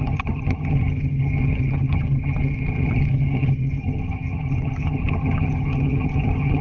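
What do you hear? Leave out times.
Quad bike (ATV) engine running steadily while riding a dirt trail, with low wind rumble on the mounted camera's microphone.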